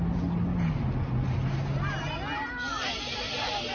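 High-pitched children's voices in the background over a steady low hum that fades out about halfway through, with a burst of hiss lasting about a second near the end.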